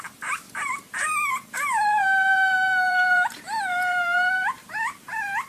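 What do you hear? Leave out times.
Small puppy howling. First comes a run of short, high yelping cries that slide in pitch.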